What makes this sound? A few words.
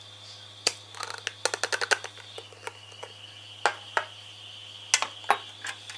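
blender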